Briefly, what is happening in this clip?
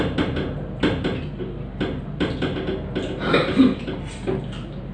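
Close-up eating sounds of people eating dahi pakhal (rice soaked in curd water) by hand: wet chewing and lip-smacking clicks, with fingers squelching through the rice on the plates and light clatter of dishes.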